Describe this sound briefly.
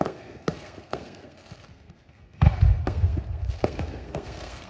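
Fireworks display: a continuous barrage of shells bursting with sharp bangs and crackling.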